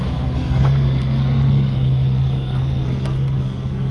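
A steady low motor hum with one held pitch, even throughout.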